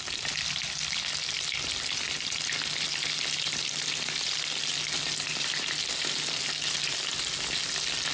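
Flour-coated zinger chicken pieces deep-frying in oil in a wok: a steady sizzle with many fine crackles.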